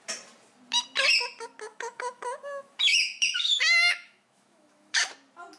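Female Eclectus parrot calling: several short, sharp squawks, with a burst of warbling chatter about three seconds in.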